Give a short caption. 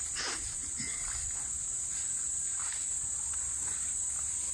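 Steady high-pitched insect chorus.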